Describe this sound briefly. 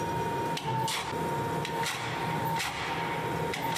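Power hammer striking a glowing steel axe blank with irregular, sharp blows as a punch is driven through the hot steel to open the axe's eye. A steady machine hum runs underneath.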